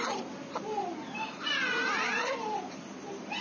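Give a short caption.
A young baby fussing in short, wavering whimpering cries, in a few separate bouts.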